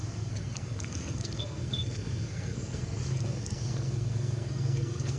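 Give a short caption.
A steady low motor-like rumble.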